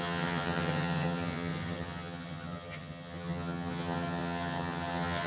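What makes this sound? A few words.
SUV engine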